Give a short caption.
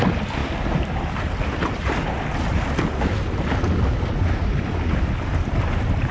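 Wind buffeting a GoPro's microphone with a steady low rumble, over water rushing and splashing along a Musto Skiff's hull as it sails fast in a breeze.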